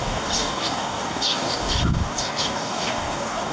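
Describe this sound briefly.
Tree sparrows chirping: clusters of short, quick, high chirps that come and go, with a few low thuds.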